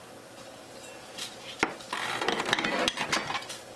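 A glass jar being set down and shuffled into place under a juicer's stainless steel grinder outlet. There is a sharp clink a little under two seconds in, then a couple of seconds of knocking and scraping, glass against metal and countertop.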